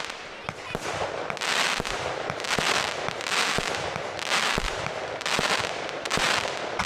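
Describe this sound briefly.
Aerial fireworks going off in a rapid, even sequence.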